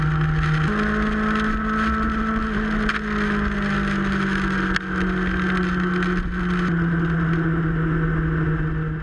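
Yamaha YZF-R6 600 cc inline-four sportbike engine running steadily at road speed, over a constant rush of wind and rain noise. Its pitch steps up under throttle a little under a second in, then drops back in two steps later on, and the sound fades out at the end.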